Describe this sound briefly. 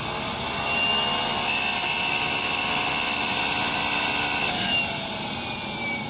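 Electric starter with a solenoid-engaged shaft spinning the compressor of a turbocharger-based turboshaft gas turbine.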